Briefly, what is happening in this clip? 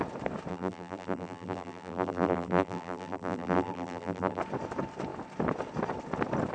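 Hoofbeats of several harness horses trotting on a dirt track, a dense, irregular clatter, with wind buffeting the microphone as the camera moves along with them.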